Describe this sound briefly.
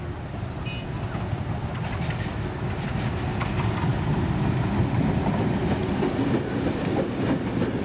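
Passenger express led by a GE U20 diesel-electric locomotive approaching and passing close by.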